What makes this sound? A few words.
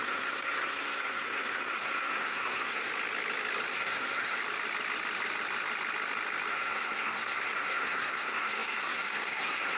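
diesel engine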